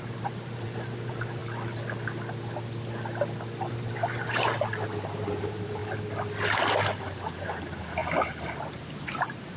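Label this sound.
waves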